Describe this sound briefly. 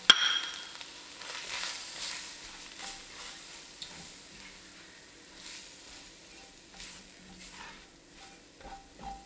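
Chopped vegetables sizzling in an enamelled Dutch oven as a spatula stirs flour and tomato paste through them. A few sharp knocks against the pot ring briefly.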